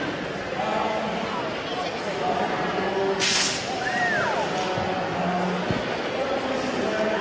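Crowd murmuring. About three and a half seconds in comes one short, sharp hiss as the CO2 cartridges of two F1 in Schools model cars are pierced at the start and the cars shoot down the track. Just after, a voice in the crowd briefly calls out, rising and falling.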